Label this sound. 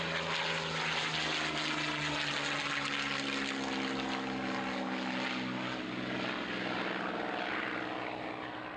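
propeller aircraft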